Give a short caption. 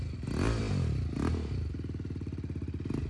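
BMW G310RR's single-cylinder engine, breathing through an aftermarket full exhaust system, idles steadily.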